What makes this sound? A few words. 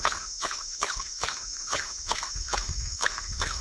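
dog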